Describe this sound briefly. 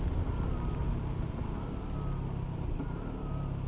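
KTM 125 Duke's single-cylinder four-stroke engine running under way, mixed with wind and wet-road tyre noise.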